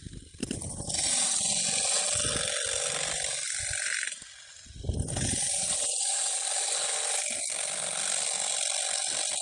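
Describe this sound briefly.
Demolition hammer (jackhammer) chisel pounding into concrete rubble with rapid, continuous blows, stopping briefly a couple of times and restarting.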